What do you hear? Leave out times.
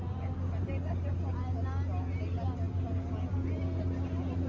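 Tour boat's engine running with a steady low drone as the boat moves across the harbour, with people talking over it.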